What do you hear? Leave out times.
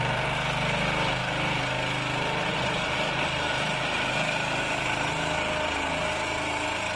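Excavator-mounted vibratory pile hammer driving steel sheet piles into hard ground.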